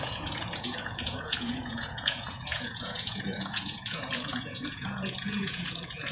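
Steady rain falling on wet concrete and puddles, with individual drops splashing close by.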